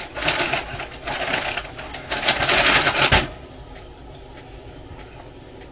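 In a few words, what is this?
chewing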